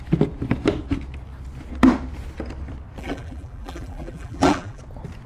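Plastic bucket lid with a cyclone separator being pressed down onto the rim of two nested plastic buckets: a few light knocks, then two sharp knocks about two and a half seconds apart as the lid seats.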